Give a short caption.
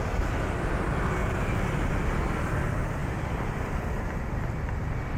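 Steady city road-traffic noise: the engines and tyres of moving vehicles.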